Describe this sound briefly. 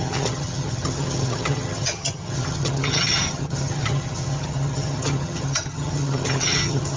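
Sliced onions sizzling in a stainless steel frying pan under a steady low hum.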